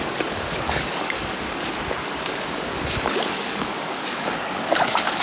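Mountain creek running and trickling over rocks into a pool, with scattered small splashes that bunch together near the end.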